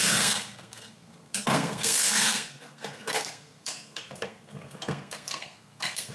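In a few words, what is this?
impact wrench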